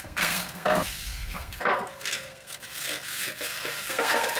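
A large metal cooking pot being rubbed and scraped by hand, a rough, gritty scraping in irregular strokes.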